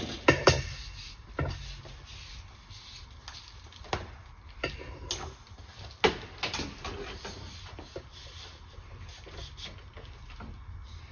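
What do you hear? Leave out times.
Insulated electrical wires being handled and untangled: scattered rustling and light taps.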